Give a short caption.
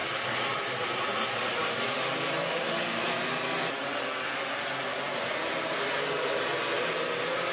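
A pack of winged sprint cars' V8 engines running together in a loud, steady drone, with the pitch wavering slightly as the cars come around.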